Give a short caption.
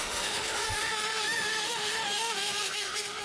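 Several electric radio-controlled racing boats whining at speed. The motors' high, buzzing pitches waver up and down as the boats run and turn.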